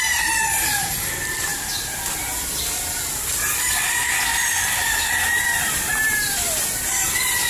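Gamefowl roosters crowing at a distance: several long crows, one after another and overlapping.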